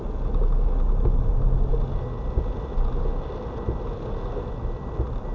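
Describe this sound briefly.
Cabin sound of a Mitsubishi Mirage driving through heavy rain and standing floodwater.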